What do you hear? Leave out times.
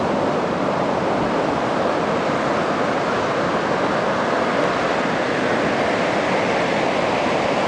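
Ocean surf breaking and washing up a sandy beach: a steady, even rush.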